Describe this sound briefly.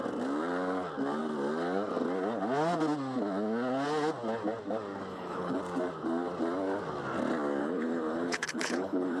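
Enduro dirt bike engine revving up and easing off again and again as the rider works the throttle over a rocky trail, with a few sharp knocks.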